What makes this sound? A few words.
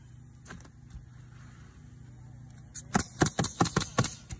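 nail gun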